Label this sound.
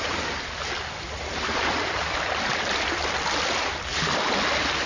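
water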